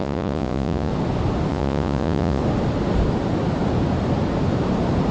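A river's water rushing past in a steady, even noise.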